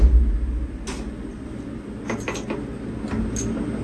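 Scattered light metallic clicks and taps as a machined steel block is handled and taken out of a CNC mill's fourth-axis chuck, after a hiss that dies away in the first half second.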